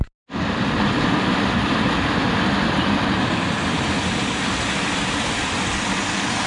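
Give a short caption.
Steady rushing noise of water flowing through a stone-and-concrete irrigation channel, with a faint low hum underneath.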